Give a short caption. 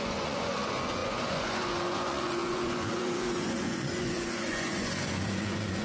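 A four-wheel-drive vehicle's engine running steadily as it crawls past on a muddy off-road track.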